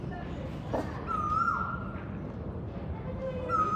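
An animal call sounding twice, a couple of seconds apart: each a clear tone held steady and then dropping away at the end, over a steady low background hum.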